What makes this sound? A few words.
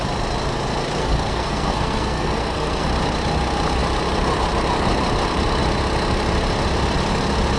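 go-kart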